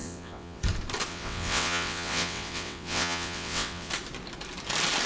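Eating sounds from a takeout meal: utensils clicking and scraping against a food container, in short bursts with a louder scrape about four and a half seconds in.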